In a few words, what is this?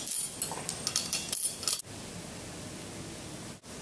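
metal parts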